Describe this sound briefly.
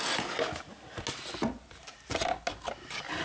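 Cardboard toy box being handled and its lid slid open.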